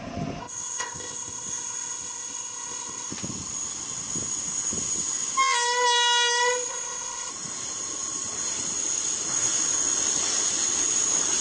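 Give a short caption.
Indian Railways WAP-7 electric locomotive approaching and passing with a steady rumble, sounding its horn in two short blasts.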